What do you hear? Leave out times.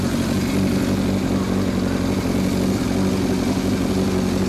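Yamaha YZF600R Thundercat's inline-four engine idling steadily.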